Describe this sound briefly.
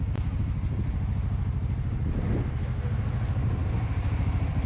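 Scooter engine idling steadily with an even, quick pulsing beat: a BMW C1 fitted with a Suzuki Skywave 400 single-cylinder engine, warming up before a ride.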